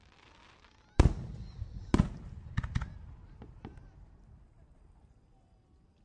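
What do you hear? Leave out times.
Aerial fireworks shells bursting: a hiss.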